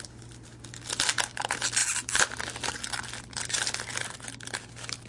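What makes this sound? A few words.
card pack wrapper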